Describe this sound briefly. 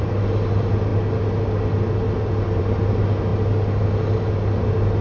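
Steady low hum and hiss inside a car's cabin, with a fainter steady tone above the hum.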